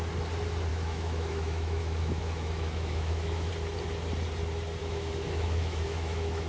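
Boat engine running steadily under way: a constant low drone with a steady higher hum over the rush of water.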